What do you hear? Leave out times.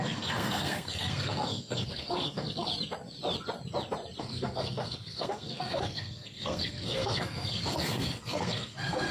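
Chickens clucking, over a dense run of short high chirps.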